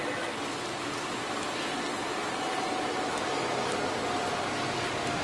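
Steady background hum and hiss of air-handling or ventilation noise in a workshop, with a faint steady tone. There are no distinct clicks from the wire nuts being twisted on.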